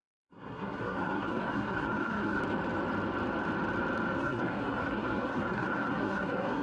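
Wheeled armoured vehicle running steadily, an even engine noise with a constant high whine, starting about half a second in.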